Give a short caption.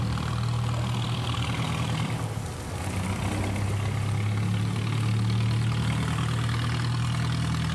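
Cargo boat engines running steadily as the boats motor through the lock close by, the engine note shifting in pitch a few times, with water rushing in the wake.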